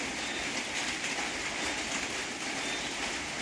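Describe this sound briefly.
Steady rain falling, a continuous hiss full of small drop ticks.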